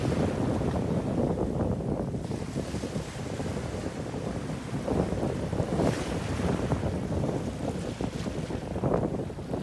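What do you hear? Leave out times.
Small sea waves washing in and breaking at the shoreline.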